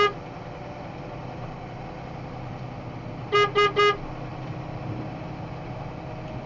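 Vehicle horn, almost certainly the box truck's own, tooted in a rapid string of short beeps, about five a second, ending about half a second in. Three more quick toots follow about three and a half seconds in, over the steady road and engine drone inside the cab.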